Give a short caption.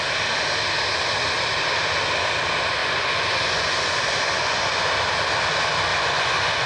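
Boeing 737-800's CFM56-7B turbofan engines running at taxi thrust.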